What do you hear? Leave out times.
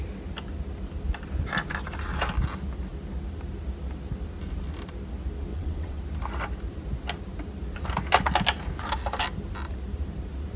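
Handling noise from a 1/24 diecast model car being turned over in the hands: faint, scattered clusters of light clicks and taps over a low steady hum.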